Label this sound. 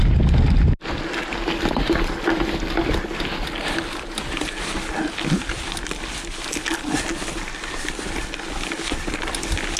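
mountain bike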